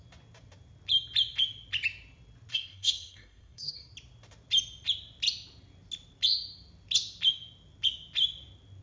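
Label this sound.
sunbird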